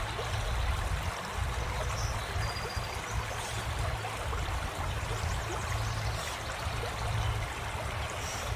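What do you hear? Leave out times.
Steady outdoor ambience: a continuous rushing hiss with wind rumbling on the microphone, and a few faint short high chirps.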